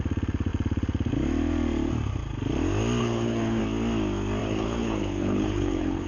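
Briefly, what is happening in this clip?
Dirt bike engine running under hard enduro riding, revving up and down in repeated throttle blips.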